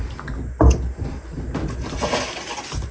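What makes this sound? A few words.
food packaging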